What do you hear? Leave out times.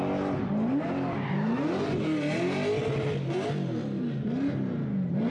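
Supercharged burnout car's engine revving hard.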